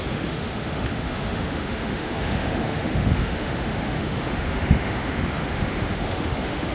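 Ocean surf washing steadily onto the beach, with wind rumbling on the microphone. A single short knock comes about four and a half seconds in.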